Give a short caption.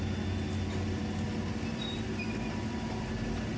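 London Underground 1972 Stock train at a platform.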